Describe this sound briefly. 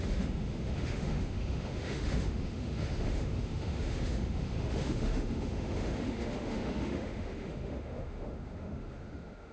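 Container freight train passing close by.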